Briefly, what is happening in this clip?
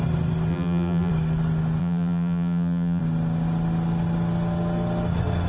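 Race car engine heard from inside the cockpit while lapping a circuit.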